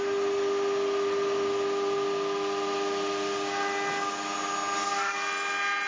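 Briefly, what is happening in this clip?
Multi-spindle 4-axis CNC wood router carving wooden furniture legs.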